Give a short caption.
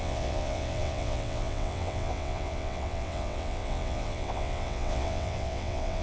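KTM 390 Adventure's single-cylinder engine running steadily while the bike is ridden along a gravel and dirt road.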